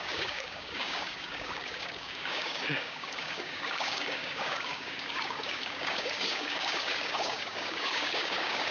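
Shallow sea water swishing and sloshing as a shrimp push net is pushed through it by a wader, with a couple of brief louder splashes.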